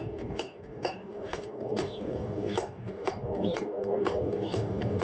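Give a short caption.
Round wooden carver's mallet striking a chisel into a block of white stone.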